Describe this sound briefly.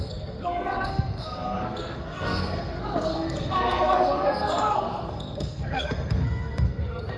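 Live basketball game in a large, echoing gym: a basketball bouncing on the hardwood court amid indistinct shouting from players and spectators.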